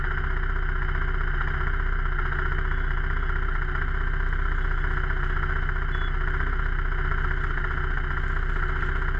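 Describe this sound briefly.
Motorcycle engine heard close up from a camera on the bike, revving as it rides.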